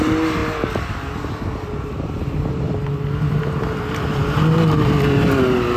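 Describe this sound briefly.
Can-Am Maverick X3 XRS side-by-side's engine revving up and down over and over as it is driven hard through snow and over jumps.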